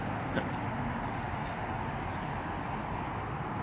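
Steady outdoor background noise, an even hum and hiss, with one faint click about half a second in.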